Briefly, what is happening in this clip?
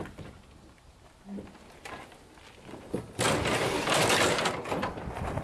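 Knocking and clattering of a plow-fitted ATV being pushed by hand backward down wooden trailer ramps: a few clunks early on.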